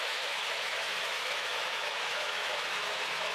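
O-gauge model trains running on Lionel FasTrack: a steady rolling clatter of metal wheels on the track, mixed with the whir of the locomotives' motors and gears.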